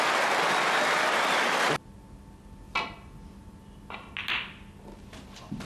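Audience applauding, cut off abruptly about one and a half seconds in. Then a quiet table with a few sharp clicks of snooker balls being struck, two of them loud.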